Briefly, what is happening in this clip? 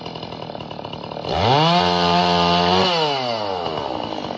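Husqvarna 61 two-stroke chainsaw cutting firewood.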